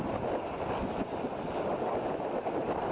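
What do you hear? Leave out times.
Wind buffeting the microphone: a loud, continuous rushing roar with a rapid flutter, perhaps with surf mixed in underneath.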